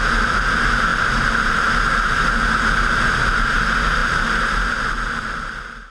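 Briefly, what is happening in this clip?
Steady rush of airflow over a camera mounted on a glider in flight.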